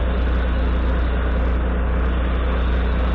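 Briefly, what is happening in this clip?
Volvo FMX 440's 13-litre straight-six diesel idling steadily, heard close beside its vertical exhaust stack, with a deep, even low-pitched rumble.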